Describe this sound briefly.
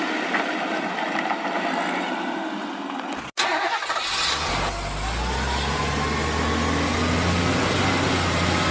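Engine sounds laid over toy vehicle footage. First comes a rough, hissy engine noise with no deep bass.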